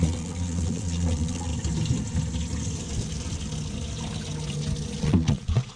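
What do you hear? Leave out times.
Boat live well being filled by its pump: a steady rush of water pouring into the well over a faint steady hum.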